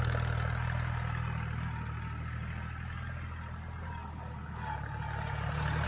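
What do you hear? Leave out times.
Deutz-Fahr Agromaxx 4050E tractor's three-cylinder diesel engine running steadily under load while pulling a nine-tine cultivator through the soil.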